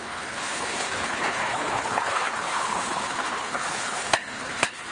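Steady sizzling of food frying in hot oil in a large plov cauldron, with three sharp knocks in the last second or so.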